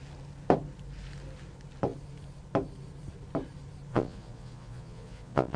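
Stylus tapping and stroking on an interactive whiteboard screen as a word is handwritten: about seven short, light taps at irregular intervals, two of them in quick succession near the end.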